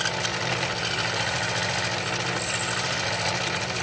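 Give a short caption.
Scroll saw running steadily, its fine blade cutting through thin, soft wood. The sound cuts out abruptly a few times, for a moment or two each.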